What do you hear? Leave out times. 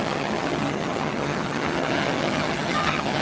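Ocean surf breaking and washing through the shallows: a steady, loud rushing of waves and foam.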